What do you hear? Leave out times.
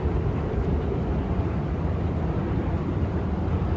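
Harbour ambience.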